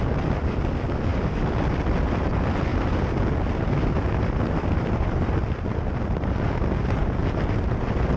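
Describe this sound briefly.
Steady wind noise buffeting the microphone of a camera on a motorcycle cruising at motorway speed, with the bike's running and road noise blended underneath.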